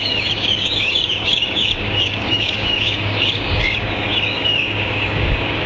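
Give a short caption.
Ospreys calling: a continuous stream of rapid, high-pitched chirps, over a faint low steady hum.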